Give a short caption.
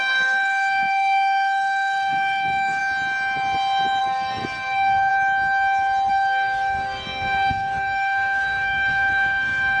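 Federal Signal 2001-SRN electromechanical rotating siren sounding the Alert signal: one steady, unwavering tone, loud, swelling and fading as the horn turns toward and away.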